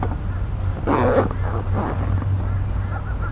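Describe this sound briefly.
Gear being handled and stuffed into a nylon backpack.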